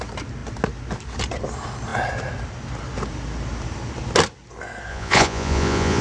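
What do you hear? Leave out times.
Plastic interior trim being pried and pulled off by hand, with a few sharp clicks and knocks as snap clips let go and the pieces are handled.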